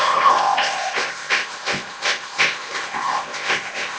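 Small audience applauding and cheering at the end of a performance: a held cheering voice fades out in the first second, then scattered clapping dies down toward the end.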